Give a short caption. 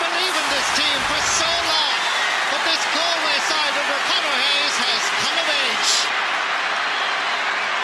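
A large stadium crowd cheering and applauding a hurling goal, many voices yelling over a steady roar.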